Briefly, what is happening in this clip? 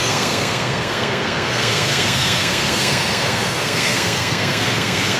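Electric-hauled intermodal freight train (Lokomotion E193 Vectron with an RTC E189) approaching and passing.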